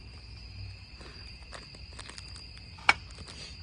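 Steady chorus of crickets trilling. About three seconds in comes one sharp click as a knife cuts through a candy bar onto a cutting board.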